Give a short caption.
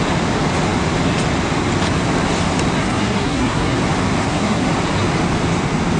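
Steady in-flight cabin noise of a Boeing 777-300ER: a loud, even rushing drone of engines and airflow, with a few faint clicks.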